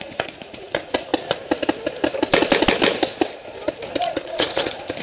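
Paintball markers firing: scattered pops throughout, a rapid string of shots about two and a half seconds in, and two loud shots near the end.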